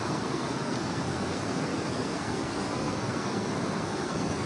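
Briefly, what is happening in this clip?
Creek water rushing over rocks: a steady, even wash of running water.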